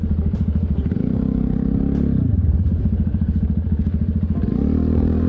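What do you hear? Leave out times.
Yamaha FZ25's single-cylinder engine running under way.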